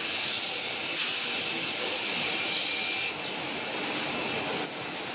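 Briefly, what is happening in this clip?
Steady factory machinery noise from a bottle blow-molding and conveyor line: an even hiss, a thin high whine that comes and goes, and a few sharp clicks.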